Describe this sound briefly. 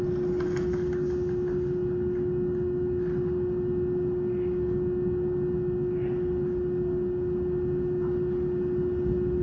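Steady electrical hum of a stopped Izuhakone Railway 5000 series electric train's onboard equipment, heard inside the car.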